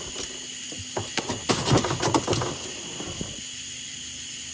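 Crickets chirping steadily in the dark, over a low steady hum. A short run of knocks and rustles comes in the middle.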